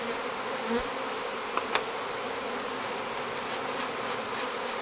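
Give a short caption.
Honeybee colony in an opened hive buzzing with a steady, even hum: a stirred-up colony that has not yet calmed down.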